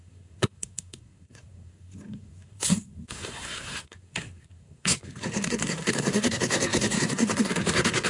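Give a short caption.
Fingers scratching and rubbing at a miniature plastic Bazooka bubble gum tub in three long spells, after a few light taps and clicks.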